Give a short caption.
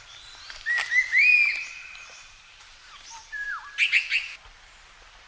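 A magpie calling.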